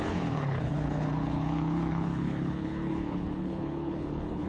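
Motor vehicle engine running steadily and loudly, its pitch dipping briefly about half a second in and then holding steady.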